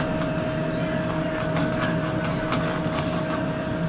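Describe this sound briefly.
Steady drone of a commercial kitchen's gas range, burners running on high.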